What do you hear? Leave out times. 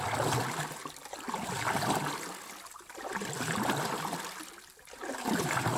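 Rushing water, a noise that swells and fades in four surges.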